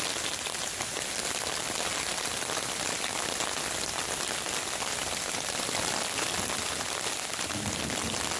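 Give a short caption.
Steady rain falling on tree foliage, a dense, even hiss of drops.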